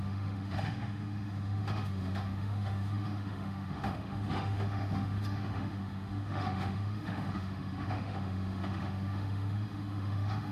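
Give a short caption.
Komatsu PC210LC excavator's diesel engine running steadily under load, with irregular knocks and clatter of rock as the bucket pushes loose stone over the slope.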